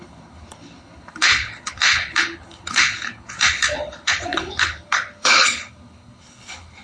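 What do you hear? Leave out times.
A kitchen knife chopping garlic cloves on a plastic cutting board.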